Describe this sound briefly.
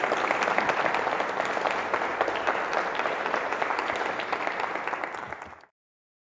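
Audience applauding.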